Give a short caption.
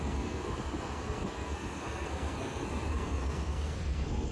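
Passenger boat under way: wind buffeting the microphone over the steady drone of the boat's engine and the rush of its churning wake.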